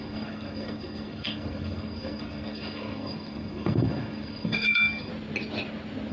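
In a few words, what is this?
fork on plate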